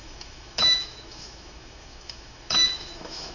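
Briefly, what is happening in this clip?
Battery spot welder firing through its handheld probes, welding 0.15 mm nickel strip onto 18650 cells.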